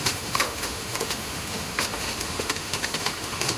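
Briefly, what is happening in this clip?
Heavy rain and small hailstones pelting a wooden deck: a steady downpour hiss dotted with many sharp ticks of hail strikes.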